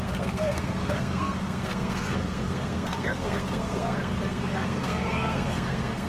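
Background chatter of many people talking at once over a steady low rumble of machinery.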